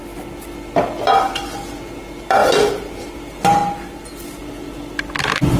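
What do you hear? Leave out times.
Stainless-steel kitchenware clinking and knocking.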